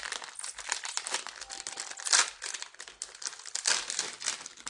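Plastic wrapper of a Gery cheese crackers packet crinkling as it is pulled open and handled, a dense crackling with its loudest crackles about halfway through and again near the end.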